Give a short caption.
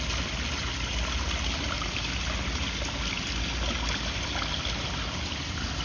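Small garden waterfall spilling over stones into a goldfish pond: a steady trickling, splashing flow of water.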